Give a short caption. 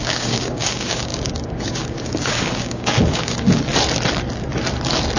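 Crinkling and rustling as a coiled phone accessory cable and its packaging are handled.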